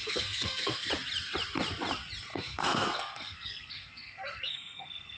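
Birds chirping rapidly, a quick run of short falling notes about four a second, for about three seconds. A short noisy burst comes about two and a half seconds in, then the calls fade to fainter chirps with a thin high steady note.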